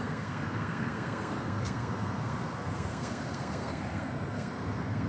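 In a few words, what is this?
ambient noise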